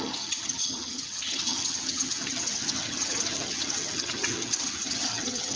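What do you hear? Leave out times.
Eggs and tomatoes frying in hot oil in a nonstick pan: a steady sizzle.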